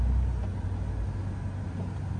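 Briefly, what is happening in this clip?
Low rumble of a 2021 MAN TGX 510 truck's straight-six diesel engine and road noise, heard inside the cab while driving. The deep drone swells and eases several times.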